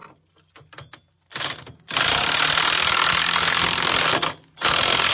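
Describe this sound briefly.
DeWalt cordless impact wrench hammering a fastener in bursts.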